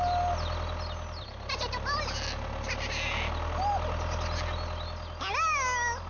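Steady low engine drone of a miniature tractor, with several short squeaky, voice-like calls over it; the clearest call rises and falls in pitch about five and a half seconds in.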